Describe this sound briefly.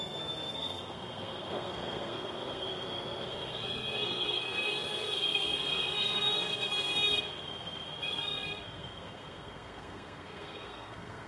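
Steady noise of busy road traffic and strong wind.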